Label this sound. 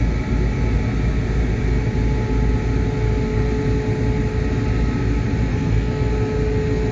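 machine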